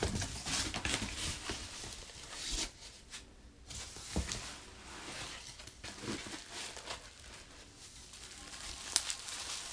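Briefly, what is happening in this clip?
Cardboard box flaps, packing material and bubble wrap rustling and crinkling as parts are unpacked by hand.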